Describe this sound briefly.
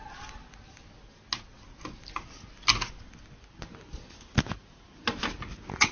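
Irregular light clicks and taps of a screwdriver working the screws and metal fittings of a PVC window's espagnolette locking hardware while it is being removed.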